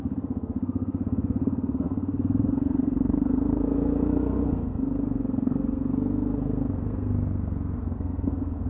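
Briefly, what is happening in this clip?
Yamaha XT660X single-cylinder engine pulling away under way at low speed.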